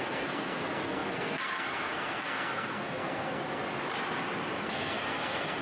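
Ice hockey rink noise during a stoppage in play: a steady din from spectators and players, with scattered knocks of sticks and skates on the ice, the sharpest about four and a half seconds in.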